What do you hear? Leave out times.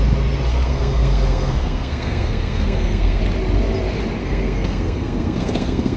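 A motor vehicle driving past.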